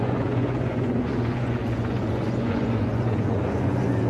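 Indian Air Force Mi-17 helicopter flying overhead, its main rotor and turbine engines making a steady drone.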